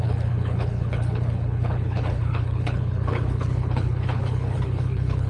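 Small heritage locomotive's engine running with a steady low drone, heard from a moving open passenger carriage, with irregular light clicks and knocks from the carriage running along the light-railway track.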